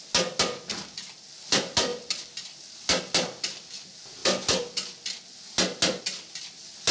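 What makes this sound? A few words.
spatula and wok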